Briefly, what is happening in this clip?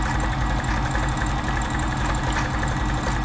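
Janome Combi DX 502 sewing machine running steadily at sewing speed, stitching fabric with a fast, even mechanical rhythm.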